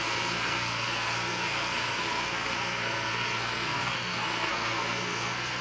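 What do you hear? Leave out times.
Diesel engine of a JCB 3DX backhoe loader running steadily at a constant speed while the backhoe works.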